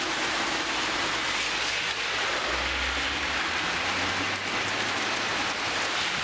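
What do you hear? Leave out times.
Heavy hail mixed with rain pelting a wet asphalt street: a loud, dense, steady hiss of hailstones striking the road.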